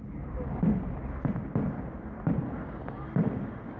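Fireworks going off: six sharp bangs at uneven intervals, roughly one a second, over a continuous background of noise.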